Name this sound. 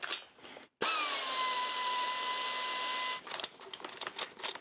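power tool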